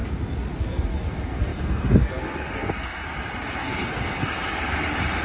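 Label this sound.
jet aircraft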